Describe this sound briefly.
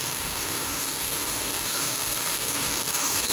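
Sliced sausage sizzling and frying in hot oil in a metal pot: a steady hiss, with occasional sharp clicks as the pieces are dropped in and turned.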